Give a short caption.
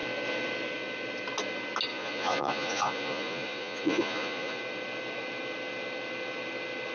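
Steady electrical hum from the bench equipment.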